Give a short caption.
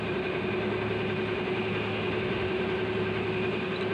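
Steady mechanical hum of a running machine, holding a constant low tone without a break.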